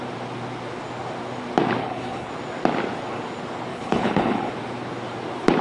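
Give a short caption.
Fireworks going off.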